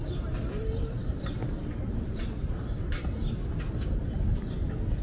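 Outdoor city-square ambience: a steady low rumble with scattered light clicks and brief chirps of small birds now and then.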